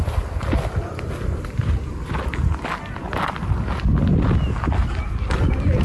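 Soft footsteps of a person walking at a steady pace, about one step a second, over a low rumble.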